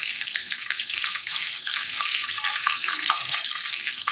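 Marinated chicken pieces deep-frying in hot oil in a wok: a steady sizzle with many small crackles.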